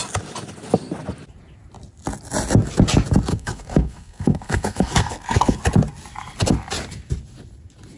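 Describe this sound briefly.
Handling noises: irregular taps, clicks and knocks as a pistol and loose items are set into and shifted about the foam of a plastic hard case, with a few short pauses.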